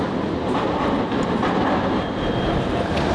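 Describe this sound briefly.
A PCC electric streetcar running along street tracks, its steel wheels clacking over the rails.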